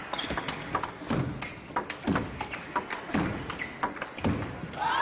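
Table tennis rally: the celluloid ball clicks off bats and table in quick succession, with short shoe squeaks on the court floor between strokes. Near the end the sound jumps up with shouting as the point ends.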